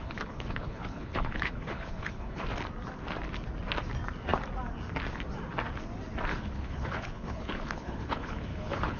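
Footsteps on a walking path, a steady series of short scuffs and taps, with people talking indistinctly in the background.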